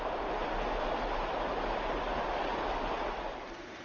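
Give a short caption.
Flowing river water, a steady rushing.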